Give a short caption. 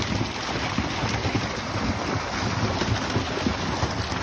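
Milkfish crowded in a seine net thrashing and splashing in shallow water: dense, continuous splashing.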